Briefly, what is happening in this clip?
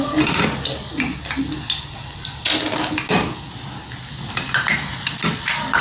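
Carrot bolinho de chuva dough balls deep-frying in hot oil with a steady sizzle. Scattered sharp clinks and taps come from a wire skimmer against the enamel pot and a spoon against the batter bowl as the balls are turned and scooped.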